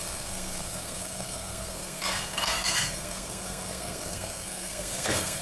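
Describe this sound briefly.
Onions frying in ghee in a pressure cooker pan with a faint, steady sizzle, while a wooden spatula stirs and knocks against the pan. Tomato purée is added and stirred through.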